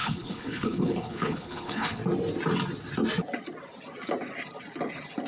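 Metal spoon stirring a liquid agar-agar mixture in a metal saucepan, with light irregular clinks and scrapes against the pot every fraction of a second. The taps thin out about three seconds in.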